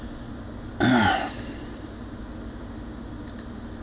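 A man's short wordless vocal sound, falling in pitch, about a second in, over quiet room tone. A couple of faint computer mouse clicks come near the end.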